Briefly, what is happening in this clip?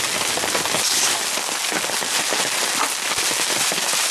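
Heavy rain falling, a steady hiss with many sharp, scattered taps of drops landing close by.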